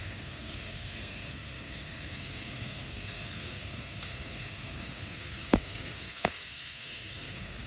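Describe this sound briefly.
Steady high-pitched buzz of a summer cicada chorus.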